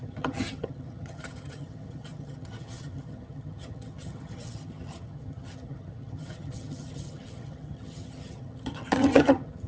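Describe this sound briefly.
Sponge scrubbing hard plastic containers in a stainless steel sink.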